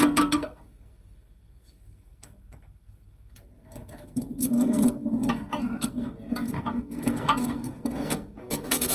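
Metal clicks and rattles as the gobo rotator module's sheet-metal mounting plate is handled and worked against the projector's brackets. A few clicks at the start, a quiet stretch, then a busy run of clicking and rattling from about four seconds in.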